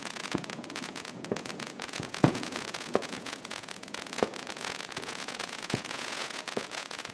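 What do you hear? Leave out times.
Consumer fireworks going off in a continuous crackle of small pops, with scattered louder bangs.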